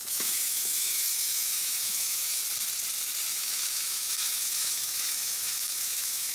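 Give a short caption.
Ribeye steak sizzling on a hot flat-top griddle.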